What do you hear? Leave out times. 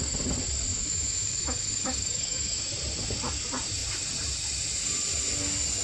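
Insects droning steadily at one high pitch, with scattered clicks and knocks.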